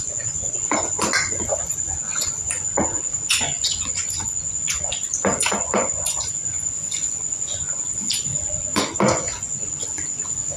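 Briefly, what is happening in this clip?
Mouth sounds of people eating fish balls and other fried street food: wet chewing and smacking, with scattered clicks of forks and skewers against a plastic sauce container.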